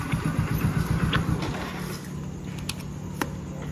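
Motorcycle engine running on the road. It turns quieter and steadier from about two seconds in, as if slowing to an idle.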